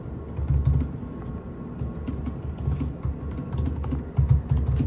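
Typing on a computer keyboard: irregular clicking keystrokes, with a few low thumps.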